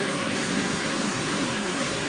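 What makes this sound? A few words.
roof blind motor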